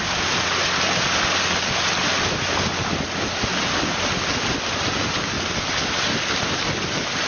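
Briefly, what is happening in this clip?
A motorboat's engine running steadily under way on a river, with water rushing past the hull and wind buffeting the microphone.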